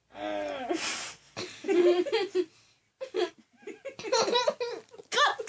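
Girls laughing in several bursts while trying to chug fizzy lemonade straight from the bottle, with a short breathy rush about a second in.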